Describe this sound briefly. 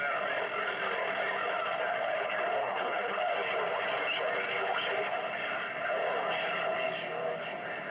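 CB radio speaker on channel 19, receiving long-distance skip: garbled, unintelligible distant voices buried in static and steady heterodyne whistles.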